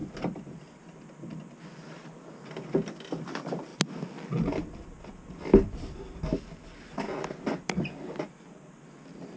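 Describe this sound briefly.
Rubber mallet knocking plywood panels together onto dowels.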